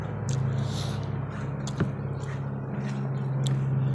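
Close-miked chewing and wet mouth sounds of a person eating by hand, with short smacks and clicks, one sharper about two seconds in. A steady low hum runs underneath.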